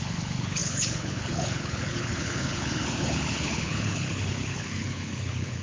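Steady rumble of road traffic going by. About a second in, a macaque gives one short high-pitched squeal.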